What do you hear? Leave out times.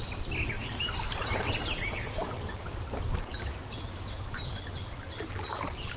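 Paddle strokes splashing and water trickling off the blades as a packraft moves along a river.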